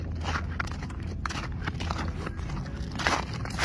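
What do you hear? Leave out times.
Footsteps crunching on snow-covered ice, with scattered crackling clicks.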